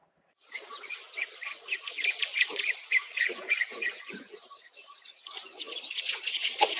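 Nature ambience of many small birds chirping, over a high, steady insect trill that comes and goes. It starts about a second in, after a brief silence.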